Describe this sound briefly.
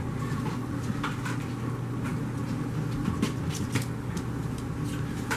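French Bulldog puppies moving and playing on a mat and tile floor: scattered light clicks and taps from paws and toys, over a steady low hum.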